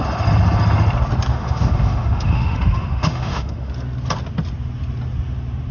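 Golf cart running as it moves slowly over sand, a steady low rumble with a couple of sharp knocks or rattles about three and four seconds in.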